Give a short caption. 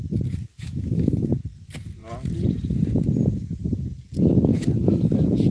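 Hands of plantains being broken and cut off a bunch on the ground: scattered sharp snaps and clicks with rustling of banana leaves.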